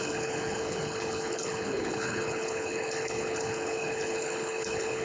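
Breaded chicken drumsticks deep-frying in hot oil in a kadhai: a soft, steady sizzle with scattered small crackles and a faint steady hum underneath.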